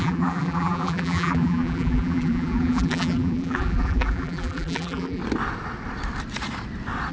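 A knife blade shaving thin curls off a pale wooden stick to make a feather stick: several short scraping strokes at uneven intervals, over a steady low rumble.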